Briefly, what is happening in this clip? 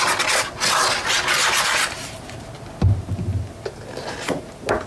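A glue bottle's applicator tip rubbed back and forth over the back of a sheet of patterned paper.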